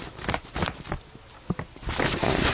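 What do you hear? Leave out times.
Paper and packaging being handled: rustling, with a few sharp clicks and knocks.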